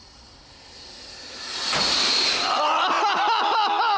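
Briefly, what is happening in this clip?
Electric ducted-fan jet of an RC B-2 bomber model.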